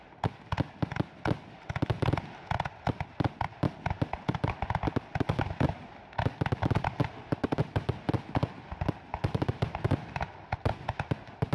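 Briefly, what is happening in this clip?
Aerial firework shells bursting in a rapid, continuous barrage of the display's finale.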